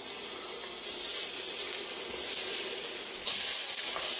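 Diced onions and Leberkäse frying in hot oil in a cast-iron Dutch oven, with a steady sizzle as they go into the pan. The sizzle grows louder about three and a half seconds in, as the food is stirred with a wooden spoon.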